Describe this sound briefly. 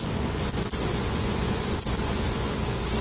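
Hobby knife blade cutting through the thin supports of resin 3D-printed model parts: about a dozen small, sharp, irregular clicks and snaps as the supports give way, over a faint steady high hiss.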